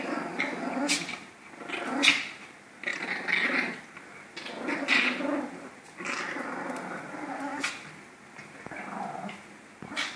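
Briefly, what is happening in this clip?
Two Pomeranians play-fighting, growling in repeated short bursts.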